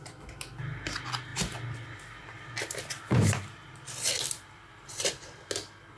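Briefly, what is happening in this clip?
A parcel being unpacked by hand: packaging torn and cut open in short rustling bursts.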